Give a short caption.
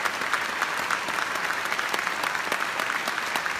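Audience applauding steadily in a concert hall.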